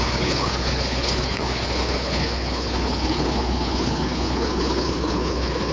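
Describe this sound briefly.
Grégoire grape harvester's diesel engine running steadily and loudly at close range, with a dense mechanical hiss and rattle over the low engine note.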